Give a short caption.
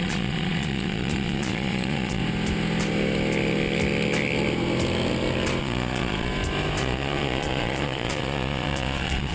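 Ducati Panigale's V-twin engine pulling hard in third gear, its pitch rising as the bike accelerates, with wind rush over the onboard camera.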